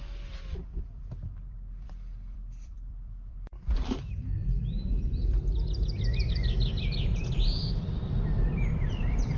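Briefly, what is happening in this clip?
Low, steady road and tyre rumble of a Tesla Model 3 under way, heard inside the cabin with no engine note.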